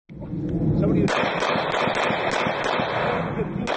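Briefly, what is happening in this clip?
Semi-automatic pistol fire in rapid strings of several shots each, separated by short pauses.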